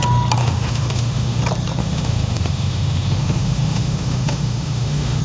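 Tapioca-starch snacks frying in a small pan of oil over a portable gas stove: the burner's steady low noise with faint sizzling, and a few clicks of a plastic spatula against the pan just after the start.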